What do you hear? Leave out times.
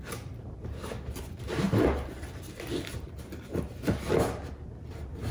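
A knife scraping and slicing through plastic wrap and tape on a cardboard box, with irregular knocks, rubbing and rustling as the box is handled and turned.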